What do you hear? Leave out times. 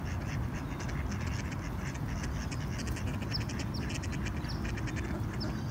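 Mallard ducks quacking, over a steady low rumble of distant traffic, with short high chirps of small birds.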